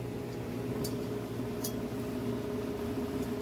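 A ratchet wrench clicks twice, about a second and a half and one and a half seconds in, as it turns a refrigeration compressor's service valve stem, over a steady machine hum.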